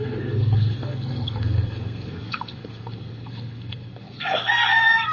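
A rooster crows once near the end, one long call with several stacked pitches, over a low steady hum.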